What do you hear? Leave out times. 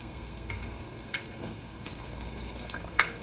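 Apple fritters frying in oil on medium-low heat: a faint sizzle with scattered small pops and crackles.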